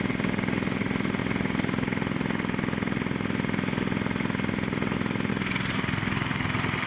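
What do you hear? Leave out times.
Small engines of vintage two-wheeled walking tractors running steadily with a fast, even chugging beat as they pull ploughs through the soil.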